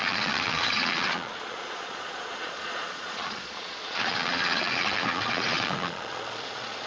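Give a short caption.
Corded electric drill with a 3/8-inch twist bit boring through steel angle iron.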